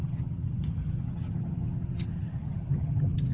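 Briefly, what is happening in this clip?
An engine running steadily at idle: a low, even drone, with a few faint clicks over it.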